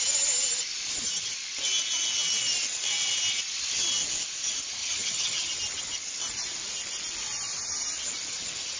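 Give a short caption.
Handheld angle grinder with a polishing pad grinding and polishing the rounded edge of a granite slab: a steady high whine over a rasping grind, dipping briefly a few times.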